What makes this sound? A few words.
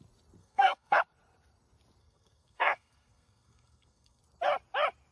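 dog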